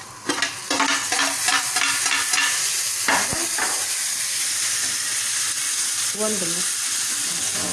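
A spatula striking and scraping a tawa in a quick run of strokes, about three or four a second, while chopped tomatoes are worked into frying onions. One louder stroke follows, then the mix sizzles steadily.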